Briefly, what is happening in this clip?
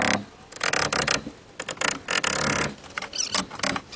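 Work noise from building a wooden shelf, played back sped up: a rapid string of short bursts that start and stop abruptly.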